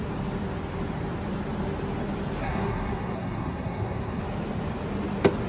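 Lexus IS250's 2.5-litre V6 idling steadily as a low, even hum, with one sharp click near the end.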